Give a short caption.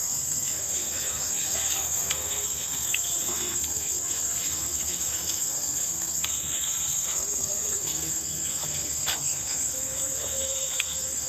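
Steady, high-pitched insect chorus, a continuous trill holding without a break, with a few faint scattered ticks.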